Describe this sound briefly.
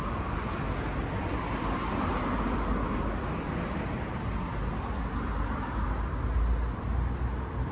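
Road traffic going by.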